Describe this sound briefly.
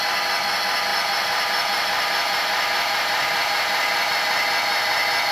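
Zimo MX645R sound decoder in an OO gauge NIR class 111 model diesel locomotive, playing the locomotive's diesel engine sound through the model's small speaker.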